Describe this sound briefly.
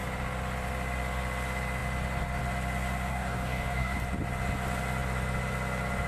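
Fishing boat's engine running steadily, a constant drone with a thin high whine on top.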